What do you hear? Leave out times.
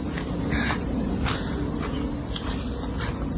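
A steady, high-pitched chirring chorus of insects, with a few faint clicks over it.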